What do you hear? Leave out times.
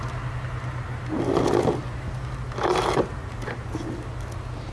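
Hard plastic wheels of a toddler's ride-on toy rolling and rattling over concrete paving blocks, with clicks and knocks as they cross the joints.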